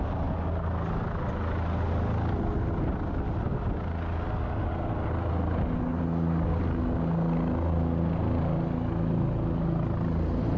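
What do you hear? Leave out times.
Helicopter hovering close overhead, its rotor and engine running loud and steady.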